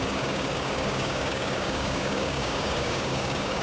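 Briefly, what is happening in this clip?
Two helicopters running on the ground, a steady engine and rotor noise that holds at one pitch without winding up or down.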